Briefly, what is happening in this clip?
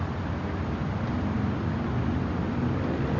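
Steady low hum of a large hall's background noise.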